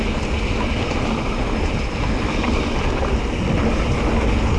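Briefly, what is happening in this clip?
Mountain bike ridden over a rough dirt track: tyre noise with many sharp knocks and rattles from the bike over bumps.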